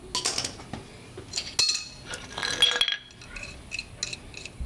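Steel adjustable wrench clinking and clanking against metal as it is set onto the wheel hub's nut: a few sharp clusters of clinks, the loudest about three seconds in, then lighter ticks.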